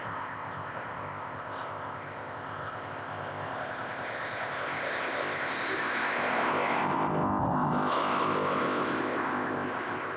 Strada Ștefan Baciu, Brașov, Romania - Winter construction works - Crane
As it was a very mild (even worryingly warm) winter, construction works on new apartment blocks restarted already. Here you can hear a crane being loaded. Not a very crowded soundscape, some cars passing by. Recorded with Zoom H2n, surround mode.